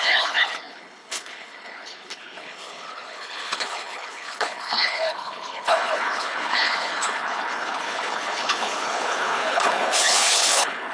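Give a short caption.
Stunt scooter wheels rolling on a concrete skate park, with sharp clacks of the scooter hitting and landing on the concrete several times, and voices in the background.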